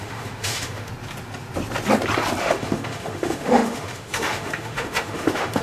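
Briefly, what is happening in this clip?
Boxer and Pomeranian play-fighting over a small toy: dog play noises in short, irregular bursts.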